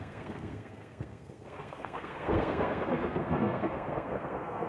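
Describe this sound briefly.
Thunder-like rumbling.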